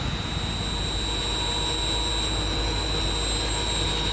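Regional passenger train approaching in the distance: a steady high-pitched whine over a low rumble.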